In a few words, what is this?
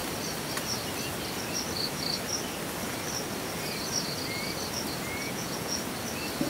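insects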